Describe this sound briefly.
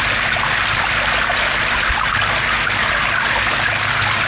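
Small garden waterfall splashing and trickling over stacked stones, a steady running-water sound with a low hum beneath it.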